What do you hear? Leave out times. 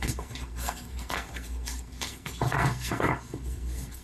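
Tarot cards being handled: a fanned deck is drawn from, and cards are slid out and laid down on a cloth-covered table, giving soft, scattered flicks, taps and rustles.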